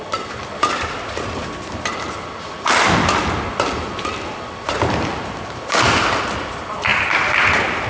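Badminton rally: rackets striking the shuttlecock in a run of sharp smacks, roughly one a second. The hardest hits, likely smashes, come about three and six seconds in, and each hit rings on in a large hall.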